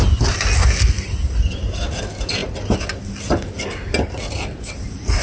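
Scattered light clicks and taps with low thumps, from handling and movement on a concrete tile roof, with a hand touching the tiles. The thumps come in clusters near the start and again near the end.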